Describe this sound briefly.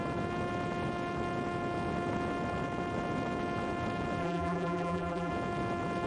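Parrot Disco fixed-wing drone in flight, heard from on board: its electric motor and rear propeller whine over a heavy rush of wind.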